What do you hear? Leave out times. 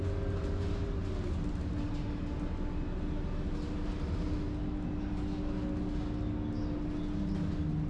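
Scania K230UB bus's 9.3-litre DC9 diesel engine and ZF Ecomat 6HP504C automatic gearbox under way, heard inside the cabin, with the gearbox's steady high whine over the engine's drone.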